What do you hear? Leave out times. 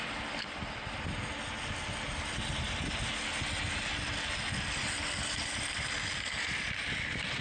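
HO scale model train running on its track close to the microphone.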